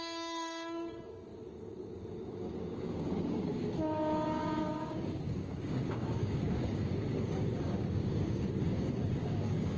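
A WAG9 electric freight locomotive sounds its horn twice, a blast at the start and a shorter one about three and a half seconds in. The goods train's wagons then rumble past close by, louder from about one and a half seconds in, their wheels clattering over the rail joints.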